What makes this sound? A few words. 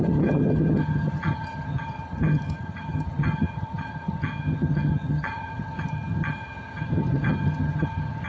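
crossing bell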